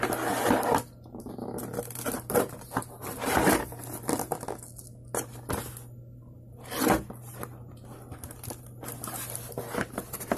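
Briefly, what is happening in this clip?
Cardboard parcel box being opened: packing tape cut with a folding knife and ripped away, and the cardboard flaps torn and crinkling, in irregular bursts. A few sharp snaps stand out.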